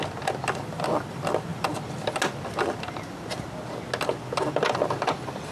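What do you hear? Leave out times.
Irregular clicks, taps and rattles of a screwdriver and hands working on a car's plastic air-filter housing.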